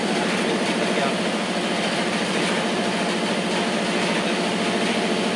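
Steady, loud drone of running factory machinery, a low hum with a fast, even pulse to it and a few steady higher tones over it, unchanging throughout.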